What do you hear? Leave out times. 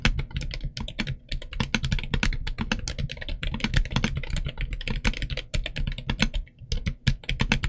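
Fast, continuous typing on a stock Royal Kludge RK N80 low-profile mechanical keyboard with LoPro Jerzi Brown switches and low-profile ABS keycaps.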